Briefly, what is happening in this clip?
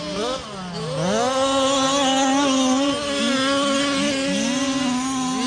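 Several 1/5-scale petrol RC cars' small two-stroke engines, revving up and easing off again and again as they race around, their pitches overlapping.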